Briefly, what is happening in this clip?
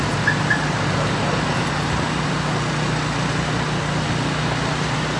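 Steady low engine hum over outdoor road-traffic noise, with no distinct events.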